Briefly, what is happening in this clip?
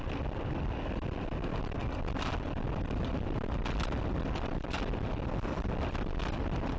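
Wind buffeting an action camera's microphone on a mountain bike riding downhill, mixed with rattles and knocks from the bike over rough ground.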